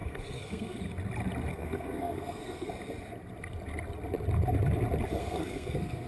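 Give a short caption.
Muffled underwater sound through a camera housing.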